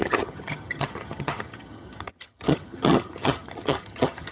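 Close-miked eating sounds: crisp, crunchy bites and chewing. After a brief dead-silent break a little before the halfway point, the chews come steadily, about every third of a second.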